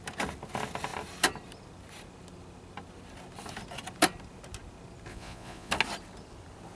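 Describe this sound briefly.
Scattered clicks, taps and rustling of hands working plastic trim and small parts off a 1981 Ford F-150 steering column.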